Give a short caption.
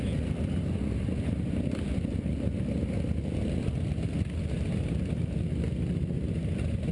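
A line of cruiser motorcycles riding past one after another, their engines making a steady, loud low rumble.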